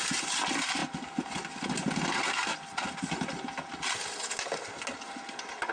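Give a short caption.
Kitchen cooking noises.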